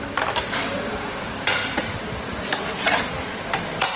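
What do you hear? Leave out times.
Ceramic dinner plates clinking and knocking as they are lifted off a stack and set down on a glass tabletop.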